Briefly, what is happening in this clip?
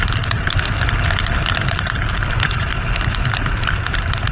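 Raindrops ticking irregularly on the camera over the steady low rumble of a Honda XR150 motorcycle riding along a wet road.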